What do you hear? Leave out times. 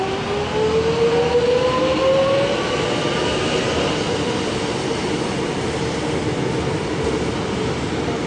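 Alstom X'trapolis electric multiple unit pulling away.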